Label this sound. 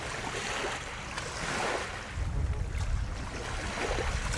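water waves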